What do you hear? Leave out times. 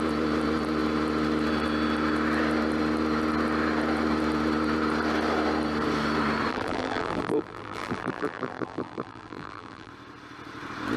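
BMW motorcycle engine running at steady revs under wind noise.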